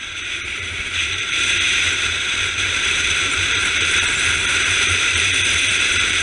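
A motorcycle riding at speed, heard from a camera mounted on the bike: a steady rush of wind and road noise over the engine's low hum. It fades in over the first second or so.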